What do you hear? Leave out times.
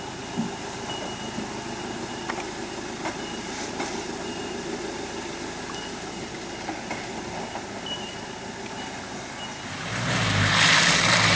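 Four-wheel-drive engines working at low speed over a rough, muddy track: first a Land Rover Defender crawling, fairly quiet, with a few clicks and knocks.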